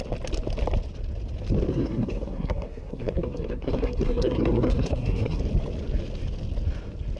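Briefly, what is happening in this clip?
Mountain bike rolling fast down a dirt trail: tyres crunching over leaves and dirt, with a constant rattle of many small clicks and knocks from the bike.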